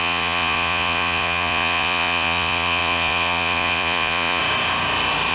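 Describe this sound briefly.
Supermarket refrigeration rack's reciprocating compressors running, a steady loud mechanical drone with a constant high whine over it.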